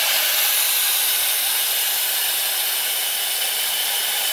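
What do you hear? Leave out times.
Compressed air blowing out of a Speedaire vertical air compressor tank through an opened ball valve: a loud, steady hiss with faint whistling tones, slowly fading as the tank pressure drops.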